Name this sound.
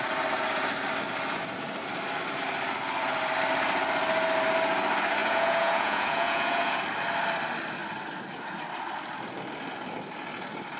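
garbage truck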